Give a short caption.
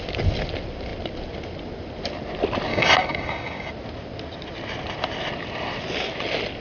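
Footsteps and rustling in dry fallen leaves.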